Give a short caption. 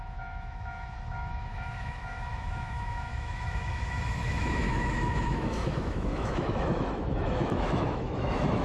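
Japanese level-crossing alarm ringing.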